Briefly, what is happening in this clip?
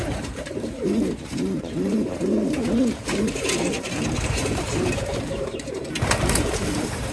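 Domestic pigeons cooing over and over in low, rolling coos.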